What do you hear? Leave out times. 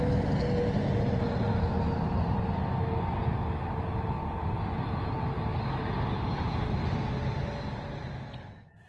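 Road traffic: a steady low engine hum.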